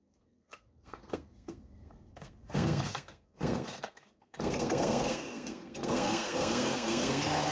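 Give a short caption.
TCS-5000 two-stroke chainsaw being pull-started on choke for its first test after a carburetor repair, new fuel filter and new primer bulb. It takes several short pulls.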